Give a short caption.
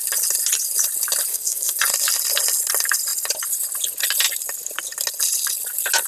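Dhela fish pieces frying in hot oil in a nonstick pan: a steady sizzle full of crackling and popping.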